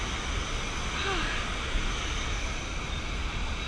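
Steady rushing roar of a large waterfall, with wind rumbling on the microphone.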